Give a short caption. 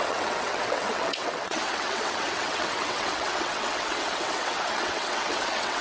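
Stream water running steadily over rocks.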